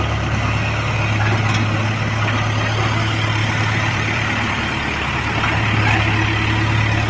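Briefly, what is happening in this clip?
Diesel engine of a Case 851EX backhoe loader running steadily as it pulls a towable concrete mixer hooked to its bucket.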